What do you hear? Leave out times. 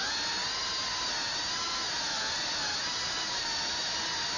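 Cinewhoop FPV drone's small brushless motors and ducted propellers whining loudly in flight.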